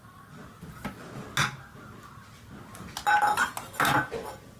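Small metal pan clanking against a toy play kitchen as a toddler handles it. One sharp clank comes about a second in, then three more clattering knocks with brief metallic ringing near the end.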